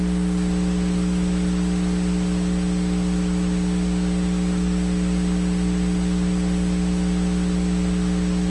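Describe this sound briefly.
Steady electrical mains hum.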